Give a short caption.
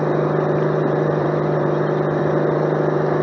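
Steady, unchanging engine-like hum of a radio-controlled model DUKW amphibious truck under way on the water, heard from on board the model.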